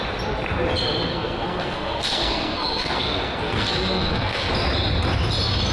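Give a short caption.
Indoor hockey play in a reverberant sports hall: irregular sharp clacks of sticks on the ball and ball against the wooden boards, short high squeaks of shoes on the court floor, and scattered voices calling out.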